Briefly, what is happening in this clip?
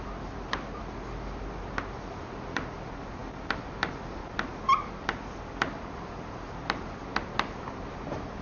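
Chalk writing on a blackboard: a run of irregular sharp taps and clicks as each stroke and dot of the letters strikes the board.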